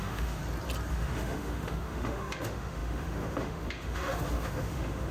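A wooden spatula stirs and scrapes minced mutton frying in oil in a nonstick pot, with scattered clicks and scrapes over the sizzle of the meat being browned. A steady low hum runs underneath.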